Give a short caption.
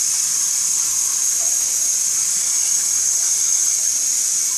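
Handheld shower sprayer running into a bathtub: a steady hiss of water spray.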